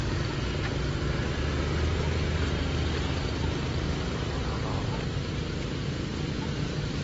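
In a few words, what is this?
background rumble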